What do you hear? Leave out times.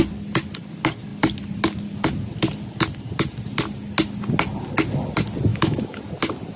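Small tomahawk chopping into a thin standing tree trunk.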